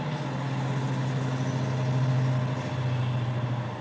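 Diesel locomotive engine idling with a steady low hum.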